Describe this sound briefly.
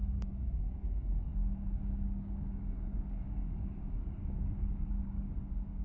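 Steady low rumble of a large container ship's and a harbour tug's engines across the water, with a low hum that fades in and out.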